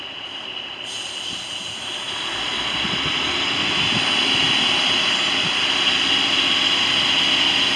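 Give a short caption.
Class 156 Super Sprinter diesel multiple unit passing close by, its diesel engines running with a steady high whine that grows louder as it draws near.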